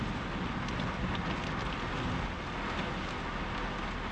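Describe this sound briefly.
Heavy thunderstorm rain drumming on a car's roof and windshield, heard from inside the cabin as a dense steady patter.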